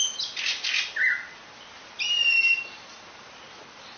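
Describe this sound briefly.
Greater racket-tailed drongo calling over and over: a string of short, high chirps and whistles, many sliding down in pitch.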